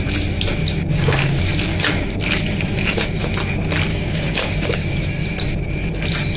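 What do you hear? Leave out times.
Hand squeezing and kneading raw minced mutton mixed with yogurt in a bowl: faint, irregular wet squishing with small clicks.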